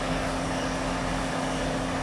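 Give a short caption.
Diesel engine of a crane truck running steadily, powering the truck-mounted hydraulic knuckle-boom crane, with a constant low hum.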